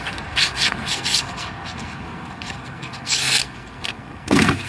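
Carbon arrow and polystyrene foam block being handled: several short rubbing and scraping sounds, a longer scrape about three and a half seconds in, and a sharp knock near the end.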